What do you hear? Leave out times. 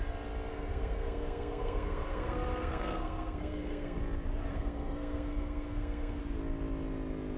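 2019 Yamaha MT-10's crossplane inline-four engine running under way with its catalytic converter deleted, heard from the rider's seat with wind noise. Its pitch mostly holds steady with small steps.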